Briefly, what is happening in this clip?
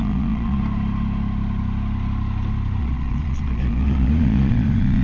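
Triumph Tiger 800 XCa's three-cylinder engine running steadily at low revs while the motorcycle rides through a right turn.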